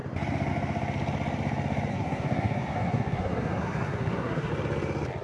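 A small engine running steadily with an even pulse. It steps up abruptly in loudness about a third of a second in and drops back near the end.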